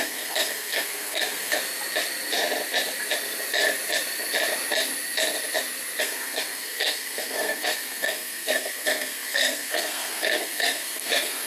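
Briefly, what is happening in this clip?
Cotswold Heritage model beam steam engine ticking over slowly on live steam.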